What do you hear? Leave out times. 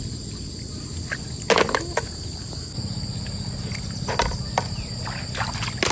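Hands scooping and splashing in shallow water, with about half a dozen sharp clacks as snails are dropped into a plastic basin. Insects call steadily in a high, even drone throughout.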